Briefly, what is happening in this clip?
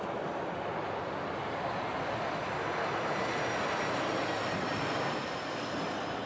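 A train passing close by.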